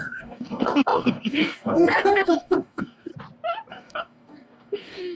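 People laughing and giggling in short, uneven bursts that fade out near the end.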